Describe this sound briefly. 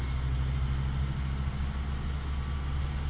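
Scania OmniCity single-deck bus engine running under way, heard from inside the passenger saloon.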